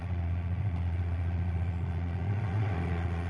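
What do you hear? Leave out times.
Passenger coaches rolling past on the rails with a steady wheel-on-rail noise. After an abrupt cut, a diesel locomotive approaches with its engine running loud and steady in a deep low tone.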